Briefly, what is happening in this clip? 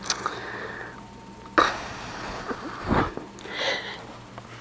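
Soft sniffing and breathing noises close to the microphone.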